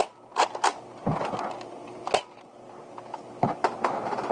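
Sharp plastic clicks from a Nerf Rival Apollo blaster being handled, three quick ones in the first second and a louder one about two seconds in, with softer knocks near the end.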